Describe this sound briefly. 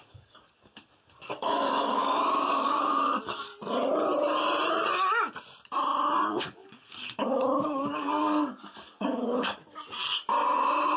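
Small white dog howling.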